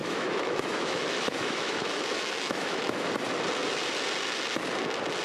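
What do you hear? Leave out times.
Fireworks cake batteries firing in quick succession.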